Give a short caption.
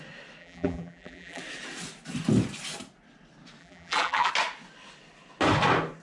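Hard parts of a quilting frame being handled and set down during unpacking: several dull knocks.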